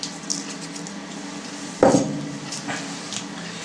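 Seasoning being added to a bowl of sauce: faint ticks of a small glass salt jar being handled, then a single sharp clink of glass on a hard surface about halfway through, ringing briefly.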